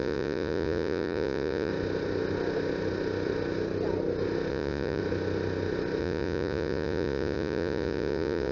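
A loud, steady mechanical drone with a constant hum, like an engine or generator running, unchanging throughout.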